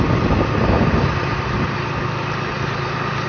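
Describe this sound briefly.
Steady flight-deck machinery noise: a constant whine over a low rumble.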